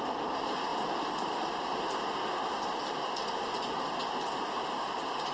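Rain falling steadily, an even hiss with a few sharp taps of single drops scattered through it.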